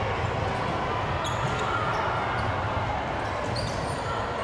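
Volleyball rally in a gym: a sharp hand-on-ball hit on the serve at the start, then a few more hits on the ball, over a steady background of crowd noise in the hall.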